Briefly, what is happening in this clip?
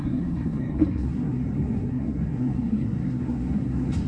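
Underfloor diesel engine of a Northern class 158 DMU idling steadily.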